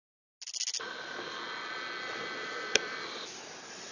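Silence, then a brief hissy burst about half a second in, followed by faint steady room noise with a thin high whine and a single sharp click near three seconds.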